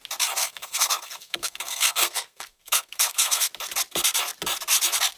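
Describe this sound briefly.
Felt-tip marker tip rubbing and scratching on paper in rapid, uneven colouring strokes, close to the microphone.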